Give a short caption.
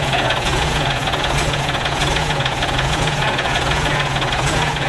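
Rebuilt Mitsubishi Fuso 6D22 inline-six diesel engine running steadily on a test stand, its test run after repair.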